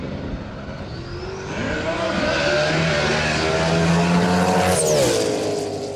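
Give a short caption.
Turbocharged Mustang drag-radial race car launching at full throttle.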